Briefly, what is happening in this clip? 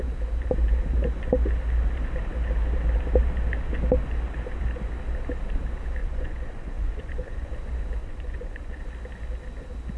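Underwater ambience picked up through a camera housing: a steady low rumble of water moving past it.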